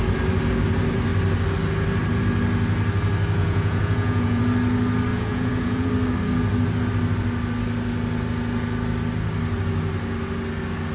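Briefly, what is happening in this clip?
Twin Volvo Penta KAD300 diesel sterndrive engines running hard as the boat climbs onto the plane.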